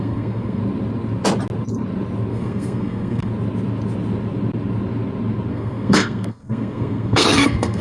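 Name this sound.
background hum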